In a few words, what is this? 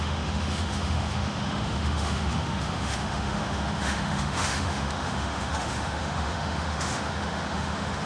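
van engine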